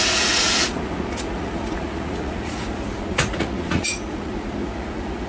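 Benchtop milling machine's spindle running with a hiss and a whine that falls in pitch as it winds down, cutting off about half a second in. A low steady hum follows, with a couple of light knocks of handling on the machine.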